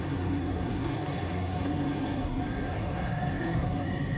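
Quest Kodiak's PT6A turboprop engine turning on its starter during engine start: a steady whine, with a rising tone coming in about halfway through as the engine speeds up.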